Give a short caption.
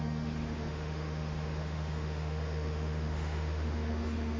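A 52 m truck-mounted concrete pump runs as its boom unfolds: a steady, heavy engine drone, with hydraulic tones that come and go and shift in pitch as the boom sections move.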